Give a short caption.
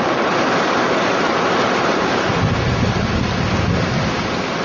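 Mountain stream rushing over rocks, a steady wash of water noise.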